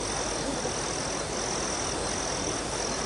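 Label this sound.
insect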